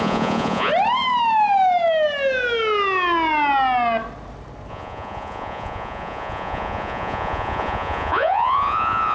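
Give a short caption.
Emergency-vehicle siren wailing in short rises and falls.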